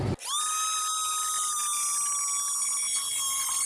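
Oscillating multi-tool running with a steady high-pitched whine as its blade cuts across a thin strip of wood. The whine starts abruptly just under half a second in.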